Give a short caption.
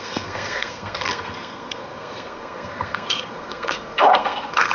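Wet squelches and crackles of slime being squeezed out of a soft plastic squeeze toy's head, in a handful of short separate bursts.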